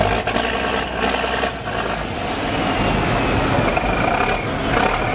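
Boat engine running steadily: a loud low rumble with a continuous drone over it.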